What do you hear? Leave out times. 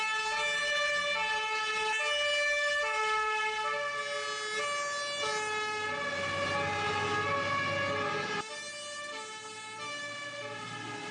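Fire engine sirens: a wailing siren glides slowly up, down and up again in pitch.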